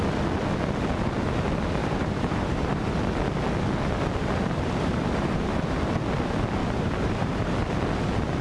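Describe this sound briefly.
Rainbow Aircraft Cheetah light aircraft in steady cruise flight: constant engine and propeller drone mixed with the rush of wind over the camera, which is mounted outside under the wing.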